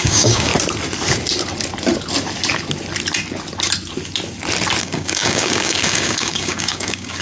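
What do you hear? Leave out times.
A child chewing fried chicken close to the microphone: irregular crunching and crackling bites with wet mouth sounds.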